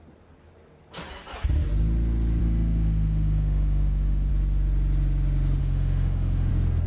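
Mitsubishi Lancer Evolution's turbocharged four-cylinder engine starting about a second in: a brief burst of cranking, then it catches and idles steadily and loudly.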